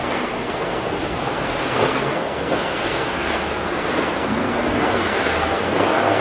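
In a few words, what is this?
boat engine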